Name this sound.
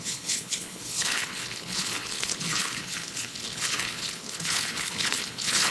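cooking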